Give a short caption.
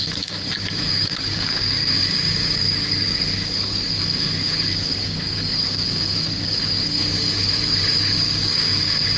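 Steady low hum with a constant high-pitched whine over it, broken by a few sharp clicks.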